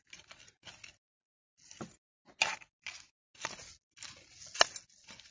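Small hand trowel digging and scraping into dry, stony soil: a run of separate scrapes and scoops, the sharpest one a little under a second before the end.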